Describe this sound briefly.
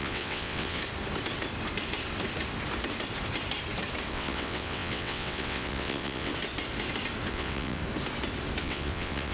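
Freight cars of a passing train, autoracks and double-stack container well cars, rolling by close: a steady rumble of steel wheels on rail with clicking and clacking over the rail joints.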